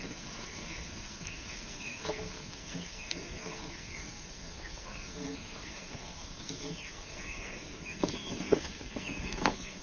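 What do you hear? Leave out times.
Small fish frying in hot oil in a frying pan: a steady high hiss with scattered crackles and clicks as a fork lifts pieces out of the pan. Birds chirp now and then.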